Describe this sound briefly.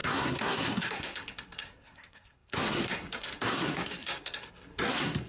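Five gunshots in two groups.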